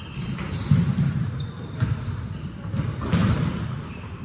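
Basketball bouncing on a hardwood gym floor several times at uneven intervals, echoing in the large hall, with short high squeaks of sneakers on the court.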